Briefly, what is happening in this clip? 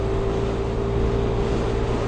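Yamaha Lexi 155 scooter's single-cylinder engine pulling under throttle.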